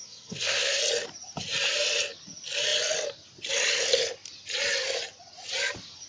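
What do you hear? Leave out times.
Goat's milk squirting from a hand-squeezed teat into a steel pot.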